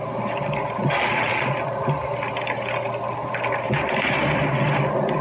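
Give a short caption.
Newspaper wrapping crinkling and rustling as it is pulled open from around a potted orchid.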